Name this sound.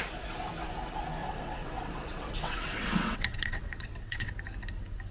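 water tap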